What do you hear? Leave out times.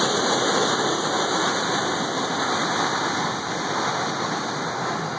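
Jet engines of an Insel Air McDonnell Douglas MD-80 at high power as the airliner rolls past along the runway.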